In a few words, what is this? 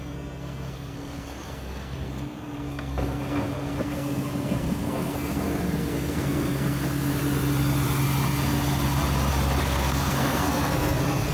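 tractor engine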